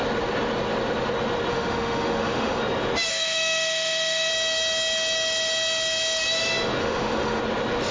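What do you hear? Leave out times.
Soviet 2TE10U twin-section diesel locomotive running, its diesel engine humming steadily.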